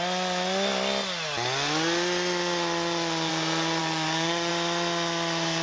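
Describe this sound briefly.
Echo two-stroke chainsaw running at high speed, cutting through a large maple burl.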